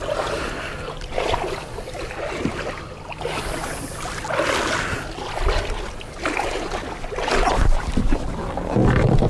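Handling noise from a camera knocked and rubbed against a boat's padded deck: irregular scuffs and bumps that grow louder and rumbling in the last few seconds, with some wind on the microphone.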